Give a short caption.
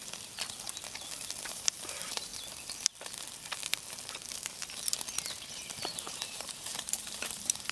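Beef sizzling over a charcoal grill, with many sharp crackles and pops from the fat.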